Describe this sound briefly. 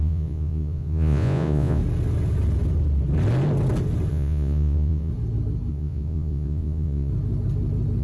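Loud 5.7-litre Hemi V8 of a 2004 Dodge Ram 1500, running through a straight pipe with the muffler and resonator deleted. It is revved several times, its pitch rising and falling.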